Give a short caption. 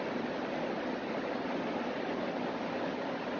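ITX-Cheongchun electric train standing at the platform, its onboard equipment giving a steady, even hum with a faint held tone.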